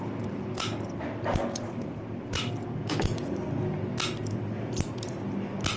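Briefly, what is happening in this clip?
Retractable pen's push button clicked over and over by a thumb.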